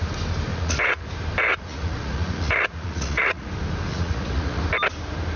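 Low, steady diesel rumble of an approaching CSX freight locomotive, broken by four short, sharp bursts of higher-pitched sound in the middle.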